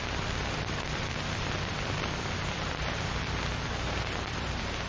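Steady hiss and low hum of an old film soundtrack, with a few faint crackles and pops.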